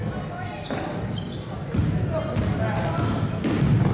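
A basketball bouncing a few times on a hardwood gym floor as a player dribbles it up the court. Short high squeaks and spectators' voices echo through the gym around it.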